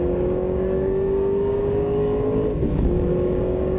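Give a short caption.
Chevrolet Corvette ZR1's supercharged 6.2-litre V8 at full-throttle acceleration, heard from inside the cabin. Its pitch climbs through each gear and drops at five upshifts.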